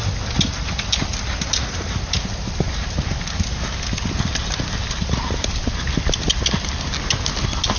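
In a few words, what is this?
horse hooves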